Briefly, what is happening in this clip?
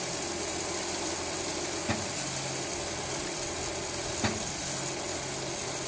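Portable band sawmill's engine running at a steady idle.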